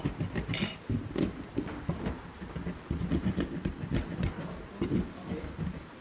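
Stone pestle (ulekan) crushing and grinding coriander seeds and salt in a volcanic-stone cobek mortar. Stone knocks and grinds on stone in a quick, uneven run of knocks and gritty scrapes, several a second.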